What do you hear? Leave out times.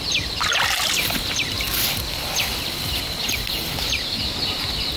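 Outdoor ambience with a steady, high-pitched insect drone, broken by a few brief louder noises.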